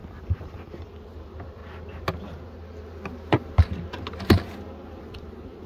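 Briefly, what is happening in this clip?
Honeybees buzzing around an open hive in a steady hum.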